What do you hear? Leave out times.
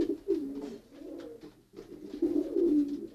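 Horseman pouter pigeons cooing over and over, low coos in short runs with brief gaps between.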